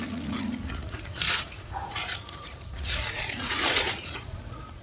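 Paper and cardboard packaging rustling and crinkling as a parcel is opened by hand and a small cardboard box is pulled out, in a few uneven bursts, the longest about three seconds in.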